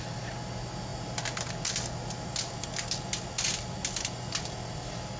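Irregular light ticks and taps as pinches of chopped garlic are dropped onto squash halves and the aluminium foil lining the baking sheet. They come in small clusters from about a second in.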